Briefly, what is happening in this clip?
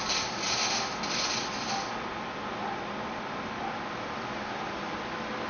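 Fog machine firing a burst of fog.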